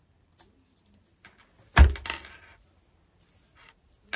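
A single loud thump about two seconds in, followed by a short fading rattle, and a softer knock near the end.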